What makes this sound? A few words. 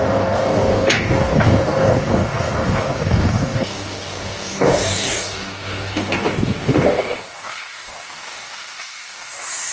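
hammer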